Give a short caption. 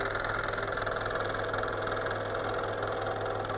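Scroll saw running and cutting through a sheet of Kydex thermoplastic: a loud, steady machine noise with a steady whine.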